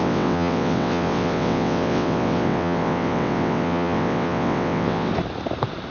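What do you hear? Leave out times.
Steady wind noise rushing across the microphone.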